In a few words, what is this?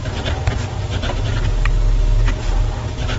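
fountain pen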